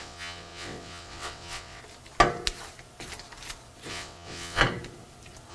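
Rubber spatula quietly scraping and stirring a mushroom and egg mixture around a nonstick skillet, with two sharper knocks of the spatula against the pan about two and four and a half seconds in.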